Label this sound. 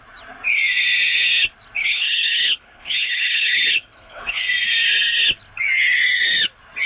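falcon chick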